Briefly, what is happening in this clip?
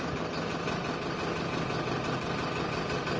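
Vehicle engine idling with a steady low hum, over the general traffic noise of a bus stand.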